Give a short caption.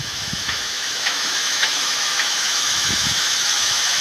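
Jeep Wrangler crawling slowly over a rocky gravel trail: a steady hiss of tyres on gravel and loose stone that grows louder as it nears, with a few scattered clicks of stones.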